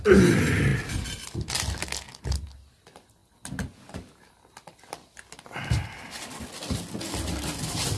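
Plastic bag of dry cat food crinkling and rustling in two bursts, with a quieter stretch of small clicks between them.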